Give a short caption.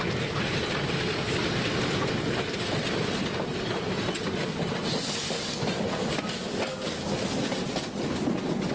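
Leviathan replica 4-4-0 steam locomotive and its passenger coaches rolling slowly past, with wheels clattering over the rail joints in a steady rolling rumble.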